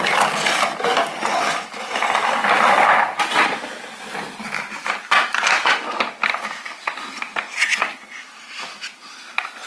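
Plastic toy Volvo construction vehicles being handled: plastic parts scraping and rattling for a few seconds, then a quick run of sharp plastic clicks as the bucket and arm are moved, with smaller clicks after.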